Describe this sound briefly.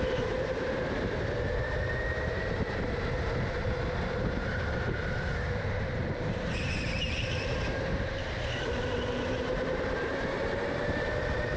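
Electric go-kart's motor whining under way, its pitch rising and falling with speed through the corners, over a steady low rumble.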